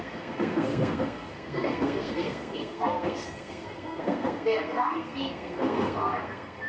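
Commuter train running along the track, heard from inside the driver's cab, with a recorded on-board passenger announcement playing over the running noise.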